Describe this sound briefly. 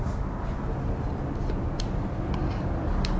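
A few light, sharp clicks from a laptop and a small precision screwdriver being handled on a desk.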